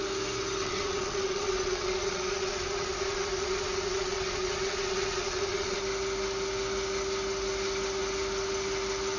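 Thyristor-driven DC motor running under a mechanical brake load, giving a steady hum with one strong unchanging tone. Its speed holds at about 1000 rpm under tacho-generator feedback while the load is raised toward 5 A armature current, so the pitch does not drop.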